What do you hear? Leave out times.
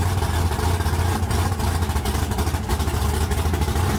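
Fox-body Ford Mustang drag car's engine idling loudly and steadily.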